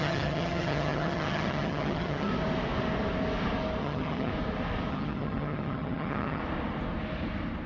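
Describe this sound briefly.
Boeing 777-300ER's twin GE90 turbofans at climb power, passing overhead and going away. A steady jet rumble carries a whining fan tone that slides slightly down in pitch.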